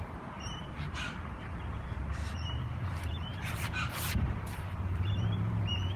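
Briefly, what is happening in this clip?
Birds calling in short, scattered calls.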